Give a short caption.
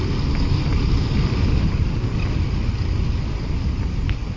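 Bajaj Rouser 180 motorcycle's single-cylinder engine running steadily under way.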